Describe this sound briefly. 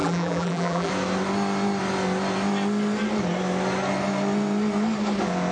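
Rally car engine running hard at high revs, heard from inside the cabin.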